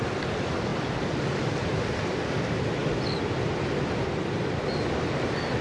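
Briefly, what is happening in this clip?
Ocean surf breaking and washing over rocks as a steady, unbroken wash of noise.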